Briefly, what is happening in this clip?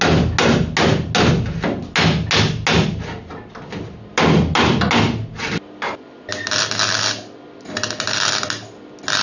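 Ball-pein hammer tapping a freshly welded steel patch panel on a rear wheel arch.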